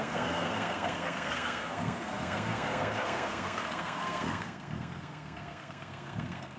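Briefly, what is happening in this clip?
Troller T4's 3.0 turbodiesel engine running at low revs as the jeep crawls in first gear over a rough, rocky trail, its note shifting up and down with the throttle.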